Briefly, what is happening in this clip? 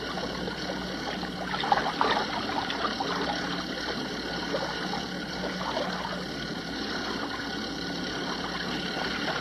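Small boat's motor running steadily, with water splashing and a few brief louder splashes or knocks.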